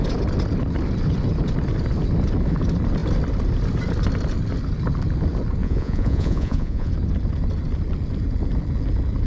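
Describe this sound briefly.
Mountain bike rolling along a dirt forest singletrack: a steady low rumble of tyres on the trail and wind on the rider-mounted camera's microphone, with occasional clicks and rattles from the bike.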